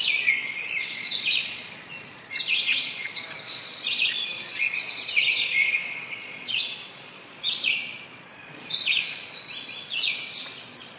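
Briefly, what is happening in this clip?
Woodland songbirds singing, several overlapping short phrases repeating all the way through, over a steady high hiss.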